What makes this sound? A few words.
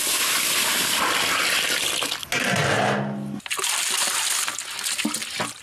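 pouring water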